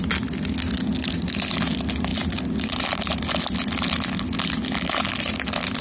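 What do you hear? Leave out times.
Clear plastic wrapper around a stack of trading cards being crinkled and torn open by hand, with irregular crackling throughout.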